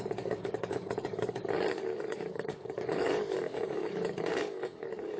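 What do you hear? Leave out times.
Suzuki GT750's two-stroke three-cylinder engine idling through chrome silencers.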